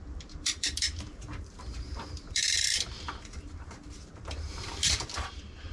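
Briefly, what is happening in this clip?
Hands handling and joining electrical wires and connectors.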